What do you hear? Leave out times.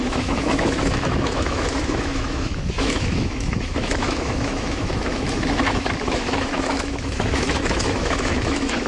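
Wind rushing over a GoPro's built-in microphone as a mountain bike rides a rocky trail, with tyre rumble and a few short knocks and rattles from the bike.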